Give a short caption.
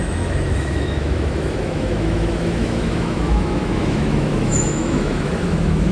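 Steady low rumble of a motor vehicle.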